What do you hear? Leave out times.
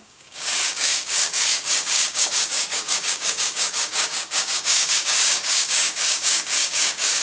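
Shop-made wooden sanding block with adjustable wing handles pushed back and forth along a wooden board.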